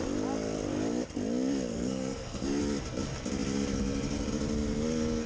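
Enduro motorcycle engine revving up and down in short spurts while the bike picks its way along a rough trail, then holding a steady pitch from about three and a half seconds in.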